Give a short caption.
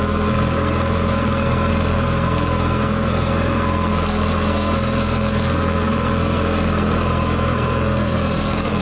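Boat's outboard motor idling steadily through the whole stretch, with a constant hum.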